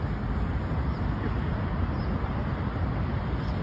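Steady low rumbling background noise with no distinct strike or voice.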